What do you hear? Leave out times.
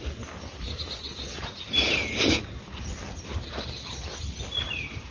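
Wild birds calling in forest: short falling whistles and quick trilled notes, faint over a light outdoor hiss.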